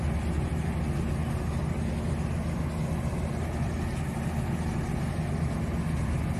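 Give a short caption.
Large boat engine idling steadily, a low, even drone.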